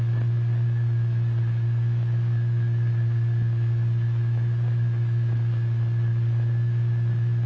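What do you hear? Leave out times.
Steady low sine tone, the driving tone of a cymatics experiment that sets the fluid vibrating, with a few faint overtones.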